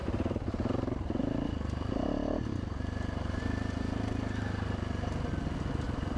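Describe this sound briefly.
Dirt bike engine running loud and close under throttle on a trail ride.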